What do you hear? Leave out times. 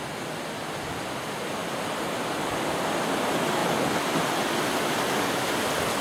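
A small waterfall pouring out of a tunnel under a stone wall and splashing down a rocky channel.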